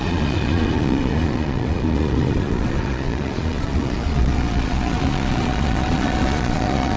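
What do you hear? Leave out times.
An SNCF push-pull train of Corail passenger coaches rolls slowly past along the platform with a steady rumble of wheels on rail and a faint high squeal.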